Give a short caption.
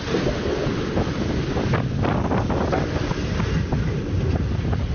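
Storm wind buffeting the microphone over heavy seas breaking against a bulk carrier's hull, a steady loud rushing with gusty surges.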